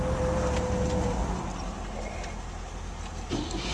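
Cabin sound of a 1956 Cadillac Eldorado: a steady low rumble with a steady hum that drops away about a second in. Near the end, as the ignition key is turned, there is a sudden loud burst of engine noise as its V8 starts.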